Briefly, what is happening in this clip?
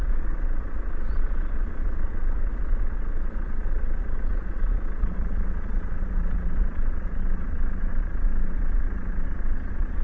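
Car engine and road noise as a steady low rumble while driving slowly.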